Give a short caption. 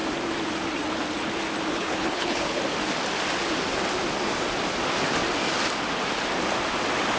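Triple outboard motors running at speed, a steady drone under the wash of waves and spray breaking around the hull.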